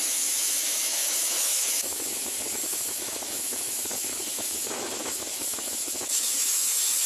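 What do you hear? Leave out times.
Pet blow dryer blasting air through the wire cage onto a freshly bathed cat's wet fur, a loud steady hissing rush.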